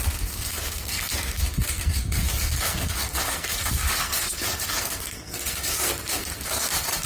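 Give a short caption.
Stack of stone-studded glass bangles clinking and rattling against each other as they are picked up and turned in the hand.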